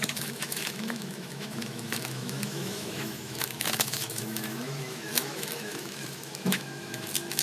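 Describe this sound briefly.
Plastic sleeves of a postcard album crinkling and rustling as the pages are flipped, with scattered light clicks of cards and plastic.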